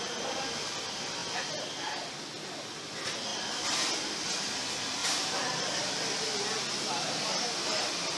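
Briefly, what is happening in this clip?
Indistinct chatter of a crowd inside a temple hall over a steady high hiss.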